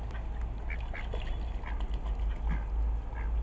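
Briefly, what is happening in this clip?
Ducks quacking in short scattered calls, over a steady low rumble.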